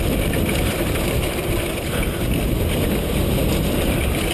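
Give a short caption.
Wind buffeting the microphone of a camera on a moving mountain bike, with the rumble and rattle of the bike riding over a dirt trail.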